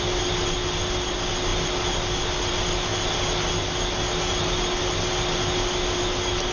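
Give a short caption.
Refrigeration equipment running close by: a steady, loud mechanical noise of fan and compressor.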